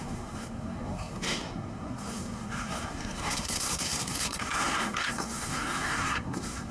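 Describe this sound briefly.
Hands handling a hard metal-framed, rhinestone-covered evening clutch.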